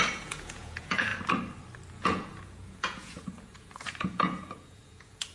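A heavy round metal pan being handled and set down on a counter: a series of about eight clanks and knocks with a short metallic ring, stopping about four and a half seconds in.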